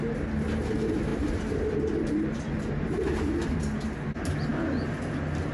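Racing pigeons cooing softly in a loft: low, repeated murmuring coos.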